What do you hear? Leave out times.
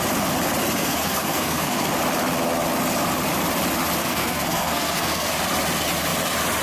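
Navy MH-60S Seahawk helicopters running on the ramp, one lifting off and flying past low: a steady rotor and turbine noise with a pulsing low beat from the rotor blades.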